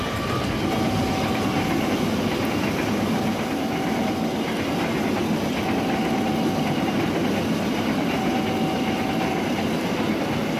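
Argo Wilis express passenger train passing at speed close by: the diesel locomotive, then a long run of coaches, with wheels clattering over the rail joints in a steady, loud rumble that eases near the end as the last car goes by. A faint tone repeats about every two and a half seconds.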